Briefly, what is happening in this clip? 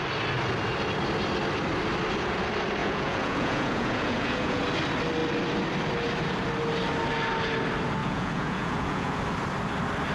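Boeing 777 freighter's twin GE90 turbofans at low approach thrust on final approach, a steady jet rumble and hiss.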